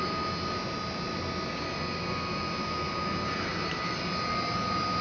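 Steady machine-like drone with a constant high-pitched whine over it, unchanging throughout.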